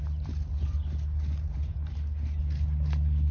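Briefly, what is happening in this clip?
Horse's hooves beating on sand arena footing as it trots, faint and soft, over a steady low rumble.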